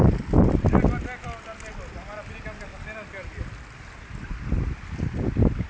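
Wind buffeting a phone microphone in low, rumbling gusts, strongest near the start and again about five seconds in. Between the gusts a faint, high voice rises and falls.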